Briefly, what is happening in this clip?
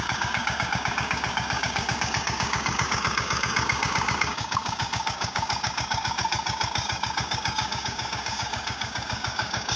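Mahindra Yuvraj 15 hp mini tractor's single-cylinder diesel engine running under load, pulling a fully loaded trailer, with a steady rapid beat.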